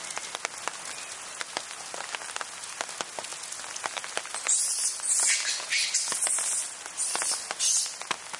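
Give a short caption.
Steady rain pattering on foliage and surfaces, with a dense patter of individual drops.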